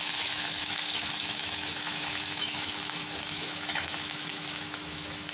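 Freshly added chopped onion sizzling in hot oil in a kadai, stirred with a metal spatula that now and then scrapes and taps the pan. The sizzle eases off slowly.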